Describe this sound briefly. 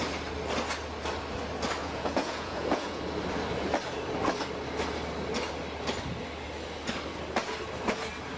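A passenger train's coaches running past on the next track, wheels clicking over the rail joints in a steady clickety-clack over a low hum.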